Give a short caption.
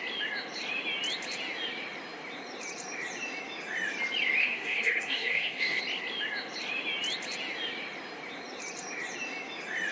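Several songbirds singing together, a busy mix of short chirps, trills and whistles over a faint steady hiss.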